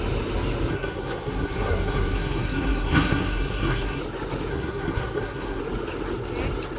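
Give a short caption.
A low engine rumble.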